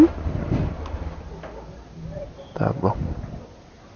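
An animal calling: one loud call right at the start, then two shorter calls close together about three seconds in.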